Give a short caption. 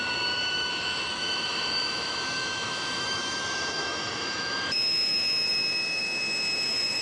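BAE Hawk jets passing overhead in formation: the steady rushing noise of their Adour turbofan engines, with a high whine that climbs slowly in pitch.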